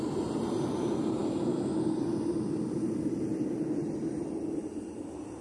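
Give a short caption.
Homemade small jet turbine on an ice sled running.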